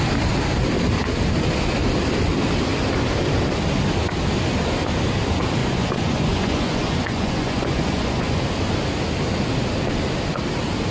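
Steady rushing noise of a waterfall, with short sharp clicks scattered through it about once a second.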